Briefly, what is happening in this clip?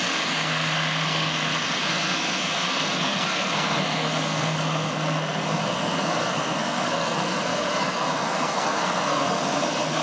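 Airbus A321's twin turbofan jet engines running at low taxi power as the airliner rolls past: a steady rushing noise with a thin high whine on top.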